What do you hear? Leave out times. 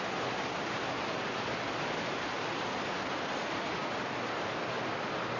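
Steady rushing of river water in the canyon below: an even, unbroken roar of the Capilano River.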